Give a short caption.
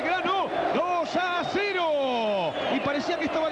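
Football commentator's drawn-out goal cry, 'Goooool', held on one high pitch in two long breaths that each fall away.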